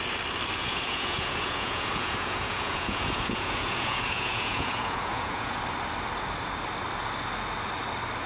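Steady engine noise from the boom crane truck running, with a few faint knocks about three seconds in.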